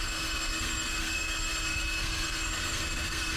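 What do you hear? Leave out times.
Ingco 1,350Nm 20V brushless cordless impact wrench running free with no load on its high setting, spinning its socket at about 1,600 RPM: a steady whine with no hammering.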